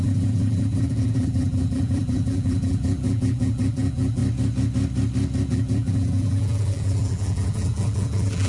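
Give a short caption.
12A full-bridgeport rotary engine on a Holley four-barrel carburettor idling steadily, blipped by hand at the throttle linkage.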